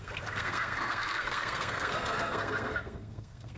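A mobile whiteboard being wheeled across the floor, its casters rolling with a steady noise for about three seconds.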